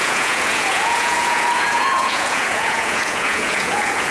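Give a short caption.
Audience applauding and cheering after a dance performance.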